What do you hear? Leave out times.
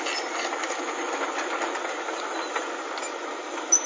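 Volvo crawler excavator's diesel engine running steadily under digging and loading work.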